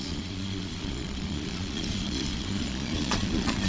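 PKP ET22 electric freight locomotive approaching and passing at the head of a train of open coal wagons: a steady hum over a low rumble, growing louder as it nears, with a couple of sharp clicks near the end.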